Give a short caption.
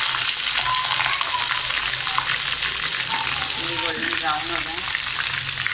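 Potato fries deep-frying in hot oil in a kadai, a steady sizzle full of small crackles. The fries are golden brown and done.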